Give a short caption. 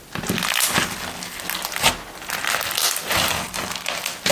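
Crunchy crackling of glitter slime packed with foam beads as it is squeezed and kneaded by hand. It comes in spells.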